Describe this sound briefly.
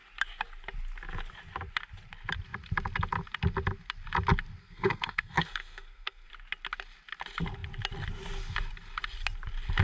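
Tall grass rustling and brushing against the microphone.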